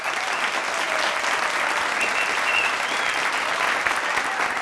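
Studio audience applauding steadily: many hands clapping at once.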